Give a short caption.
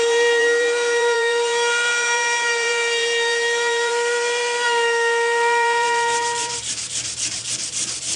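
Sandpaper rubbed by hand over a wooden tabletop in quick back-and-forth strokes.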